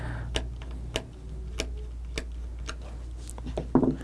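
Small screwdriver loosening a screw in a screw terminal block, faint sharp clicks about every half second as the screw is backed out to free a wire.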